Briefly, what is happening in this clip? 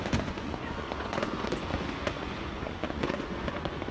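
Many fireworks and firecrackers bursting at once, a dense, continuous crackle and popping.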